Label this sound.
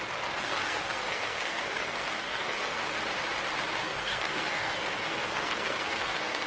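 rain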